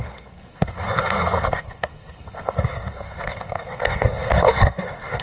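Handling noise as a baited lobster hoop net is lowered on its rope: irregular knocks and rubbing, with a cluster of loud knocks about four and a half seconds in.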